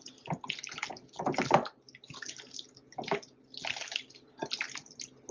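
Gloved hand squishing and tossing raw chicken pieces coated in wet mustard in a glass bowl, giving irregular wet squelches and slaps about once or twice a second.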